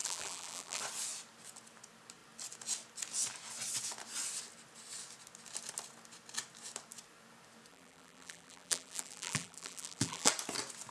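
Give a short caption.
Packing tape being picked at and peeled off a cardboard shipping box in short, scattered rasping pulls, with crinkling and knocks as the box is handled.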